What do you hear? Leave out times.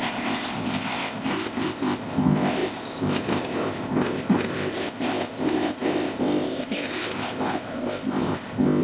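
Off-road race buggy engines revving hard, the pitch rising and falling over and over as the buggies work over rough, rocky terrain.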